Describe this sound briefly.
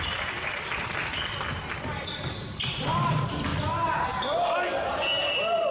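A basketball bouncing on a hardwood gym floor, with rubber sneakers squeaking on the court in short arching squeaks and voices calling out, echoing in the large gym.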